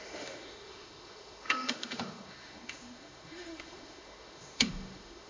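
Steel tools clanking against the brake rotor and hub: a few sharp metallic knocks, the loudest about five seconds in, as a socket on a long extension goes onto the hub nut while a pry bar holds the rotor from turning.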